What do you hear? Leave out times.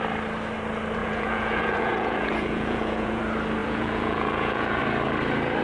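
Airbus Helicopters EC135 twin-turbine helicopter flying low on its arrival approach: a continuous turbine and rotor sound that swells and eases slightly.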